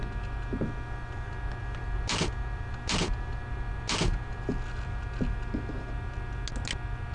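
Computer keyboard and mouse clicks: three single clicks about a second apart, then a quick pair near the end, over a steady electrical hum with faint whining tones.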